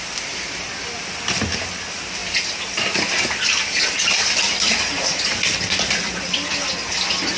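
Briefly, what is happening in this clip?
Porottas frying on a hot iron tawa over a gas burner, a steady soft sizzling hiss, with a few faint clicks.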